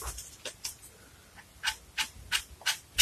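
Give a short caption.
Sandpaper on a sanding block rubbing over body filler on a guitar body.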